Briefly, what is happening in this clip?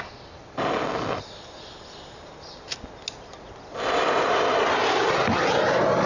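Split firewood knocked into place in a steel fire ring.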